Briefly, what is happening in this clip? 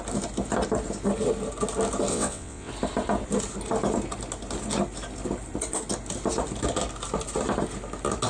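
Hands fitting small painted craft pieces into a birdcage frame: irregular small clicks, taps and rustling as the pieces are pushed into place.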